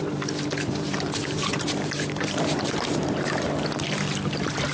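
Water sloshing and trickling, with many small splashes and clicks, over a steady low motor hum.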